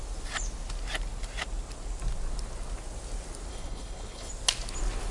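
A knife scraping dirt off a matsutake mushroom's stem: a few scattered sharp, scratchy ticks over a steady low rumble.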